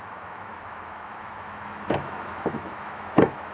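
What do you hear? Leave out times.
Hard plastic knocks and clicks as a Scotty rod holder is fitted and worked into its mount base on a plastic kayak deck.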